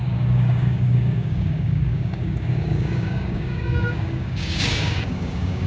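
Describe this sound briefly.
A motor vehicle engine running steadily in the background.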